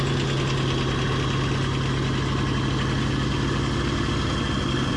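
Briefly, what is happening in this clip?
Heavy diesel engines of military armored vehicles driving past at parade pace, a steady low drone: first a tracked amphibious assault vehicle and a tracked armored vehicle.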